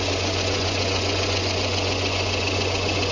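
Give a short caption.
Car engine running steadily.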